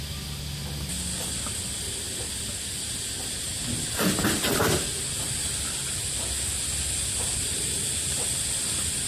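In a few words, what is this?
distributor cap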